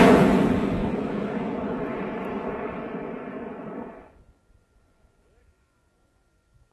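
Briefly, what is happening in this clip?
Hobby rocket motor igniting and the rocket leaving its launch rail.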